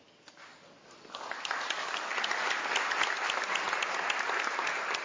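Audience applauding after a talk. A few scattered claps come first, and the applause swells to full about one and a half seconds in.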